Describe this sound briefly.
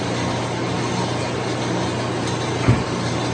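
A steady low hum, with a thick milk mixture being poured from a blender jar into plastic cups.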